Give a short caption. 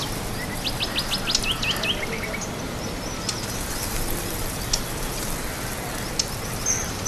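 Wetland field recording of many birds calling at once: croaking calls and chirps, with a few whistled notes that slide up and down.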